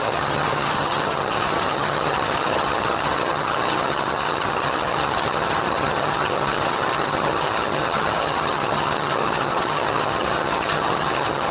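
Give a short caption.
Heavy rain pouring down in a steady, dense hiss with no let-up.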